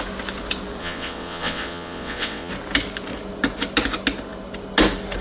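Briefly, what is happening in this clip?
Scattered small metallic clicks and taps of a screwdriver working the screw terminals on an intercom speaker's circuit board as the wires are tightened under the screw heads.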